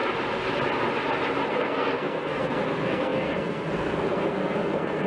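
Jet engines of the Snowbirds' CT-114 Tutor formation flying overhead: a steady, loud jet noise that does not rise or fall.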